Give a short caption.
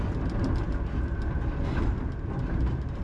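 Two-axle vintage museum tram running on its rails.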